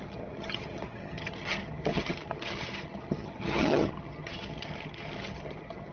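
Bread dough being worked on a floured wooden board with a thin wooden rolling pin: a couple of knocks about two seconds in, then a louder scraping swish as the rolling pin is drawn across the board about four seconds in, followed by soft pressing of the dough with the fingertips.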